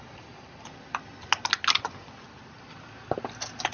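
A run of sharp clicks and crackles, in two clusters, as a car tyre rolls over and crushes squishy stress balls filled with water beads. The loudest clicks come near the end, as the green ball bursts.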